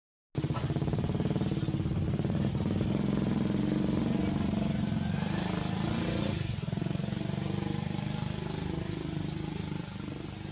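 Motorcycle engine running steadily, its exhaust pulses even and loud. It starts abruptly about half a second in, after a moment of dead silence.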